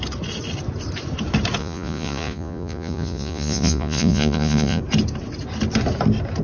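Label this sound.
hiss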